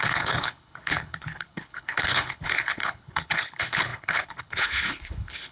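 Poker chips clicking against each other as a hand handles a small stack on a felt table: irregular clusters of sharp clicks, with a brief rustle about four and a half seconds in.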